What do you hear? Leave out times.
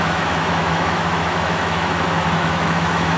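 KiHa 150 diesel railcar pulling away from the platform.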